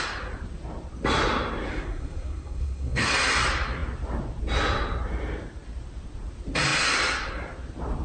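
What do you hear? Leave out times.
A man breathing hard from exertion during dumbbell sit-ups.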